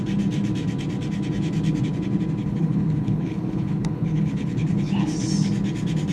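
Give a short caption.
Black Sharpie permanent marker rubbing and scratching faintly across watercolour paper as strokes are drawn.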